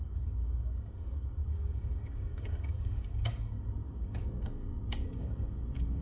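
Metal tweezers clicking and tapping against a smartphone's plastic back cover and frame: a handful of scattered sharp ticks, the sharpest about halfway through, over a steady low background hum.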